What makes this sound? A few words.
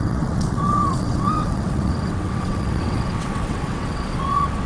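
monkey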